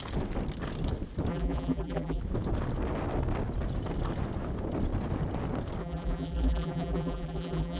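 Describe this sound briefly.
Downhill mountain bike clattering over a loose rocky trail: a constant rattle of knocks as the tyres, suspension and chain hit stones. Wind buffets the microphone throughout.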